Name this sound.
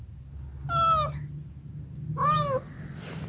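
cat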